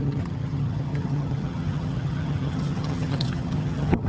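Steady low hum of background room noise, with a few faint knocks as the podium changes speakers.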